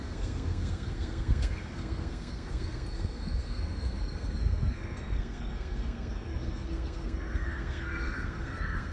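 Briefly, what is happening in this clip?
Crows cawing over a steady low outdoor rumble.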